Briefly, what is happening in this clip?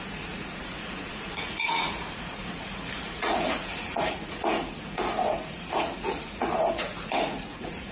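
Wooden spatula stirring potato cubes in a metal kadai, knocking and scraping against the pan again and again.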